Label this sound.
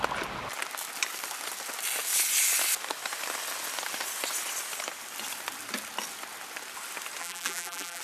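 frying pan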